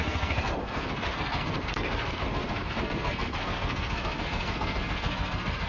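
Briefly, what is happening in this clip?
Boat engine running with a fast, even pulsing beat.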